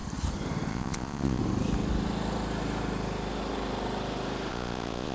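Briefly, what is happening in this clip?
Generac iQ3500 inverter generator's 212cc OHV engine running steadily.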